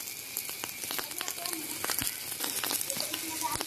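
Charcoal grill fire crackling, with skewered meat sizzling over the flames: irregular sharp pops and crackles, several a second.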